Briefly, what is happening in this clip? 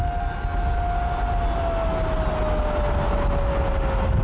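Outdoor warning siren sounding for a tornado warning, heard from a moving car over road noise.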